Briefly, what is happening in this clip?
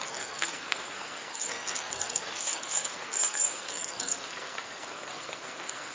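Hermit hummingbird singing.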